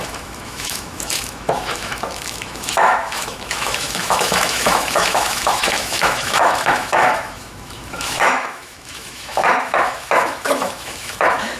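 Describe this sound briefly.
Wooden spoon stirring a thick, sticky dough of melted cheese, almond flour and eggs in a glass bowl, with irregular knocks and scrapes of the spoon against the glass.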